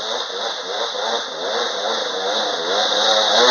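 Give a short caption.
Dirt bike engines revving, their pitch climbing and falling again and again as the bikes ride the trail.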